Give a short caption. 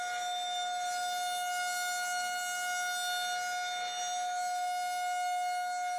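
Federal Signal 2001 rotating electromechanical outdoor warning siren sounding a steady single-tone alert signal, held at one constant pitch with its horn turning on the pole.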